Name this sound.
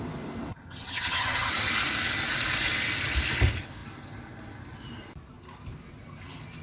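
knife chopping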